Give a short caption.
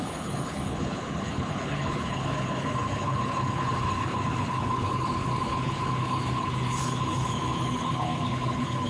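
Sydney Trains Waratah (A set) double-deck electric train slowing into a station, with a steady rumble, a steady high whine and a whine falling in pitch as it loses speed.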